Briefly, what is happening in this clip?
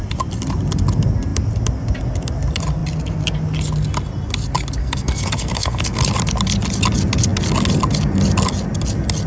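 A metal spoon stirring sugar into water in a plastic cup.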